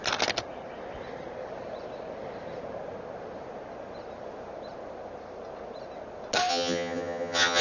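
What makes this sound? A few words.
air rifle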